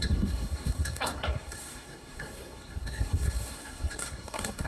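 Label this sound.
animal bell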